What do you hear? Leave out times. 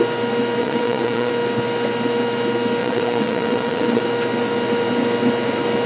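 Steady faint electrical hum with a few fixed high tones over a soft hiss: the recording's background room tone.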